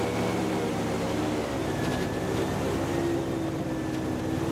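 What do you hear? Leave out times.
Airboat engine and propeller running loud and steady, its pitch rising and falling as the engine speed changes.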